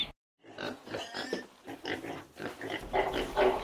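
Chicks peeping briefly at the very start, then after a short break a piglet grunting in a run of short, irregular sounds that grow louder toward the end.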